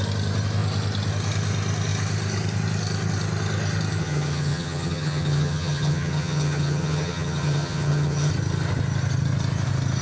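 An engine idling steadily, a low hum with a fast, even pulse.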